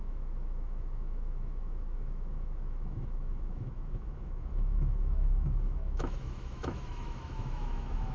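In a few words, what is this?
siren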